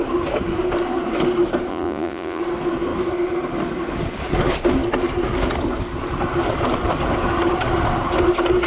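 Trek Slash full-suspension mountain bike rolling down a dirt trail: tyre noise with a steady buzzing hum throughout, and rattles and knocks from the bike over bumps, the sharpest about four and a half seconds in.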